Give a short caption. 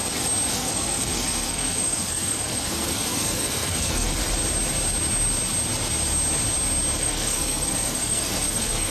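Steady rushing noise of aircraft turbine engines running, with a thin, constant high whine over it.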